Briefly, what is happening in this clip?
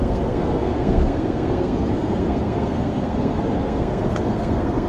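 Steady cabin noise inside an Airbus A350 in flight: the even rush of engine and airflow noise through the fuselage, strongest in the low range.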